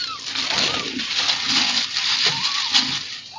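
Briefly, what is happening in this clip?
Newborn kittens mewing in short, high, rising-and-falling squeaks, several times, amid wet licking and rustling noises.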